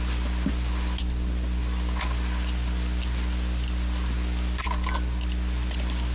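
Scattered light clicks and small metallic taps of guitar hardware being handled, as a flat wrench works the nuts off the pots and switch of a Telecaster pickguard, over a low steady hum. The clicks come about once a second, with a small cluster about four and a half seconds in.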